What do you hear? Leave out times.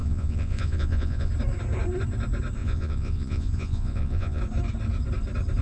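A mother dog panting in quick, even breaths over a steady low rumble.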